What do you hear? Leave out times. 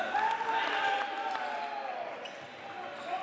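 Volleyball match in a large, echoing gymnasium: many voices talking and calling out throughout, with occasional sharp knocks of the volleyball being struck and hitting the hardwood floor.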